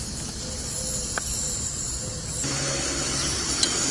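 Egg-and-herb batter for kuku sabzi sizzling in hot oil in a frying pan: a steady hiss that turns louder and fuller a little over halfway through, with a light clink near the end.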